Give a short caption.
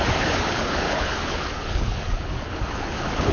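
Small sea waves washing up on a pebble and rock shore.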